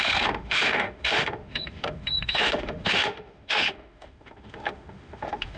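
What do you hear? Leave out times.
DeWalt reciprocating saw cutting through PVC pipe in a run of short bursts, the motor whining each time the trigger is pulled.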